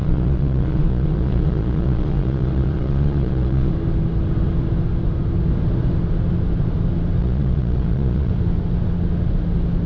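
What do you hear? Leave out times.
Cabin sound of a 2017 Abarth 595 Competizione's 1.4-litre turbocharged four-cylinder pulling hard at high revs.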